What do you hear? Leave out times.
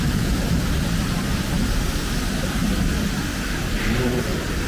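Steady city street ambience: a continuous low traffic rumble with hiss, no single event standing out.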